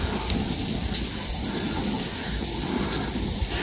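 Steady low hiss and sizzle from a gas grill cooking barbecue-sauced chicken breasts on a grill mat, with wind rumbling on the microphone.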